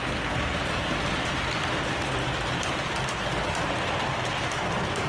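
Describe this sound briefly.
H0 scale model train of TEE 'Rheingold' coaches rolling along the track: a steady metallic rolling hiss with scattered light clicks of the wheels over rail joints.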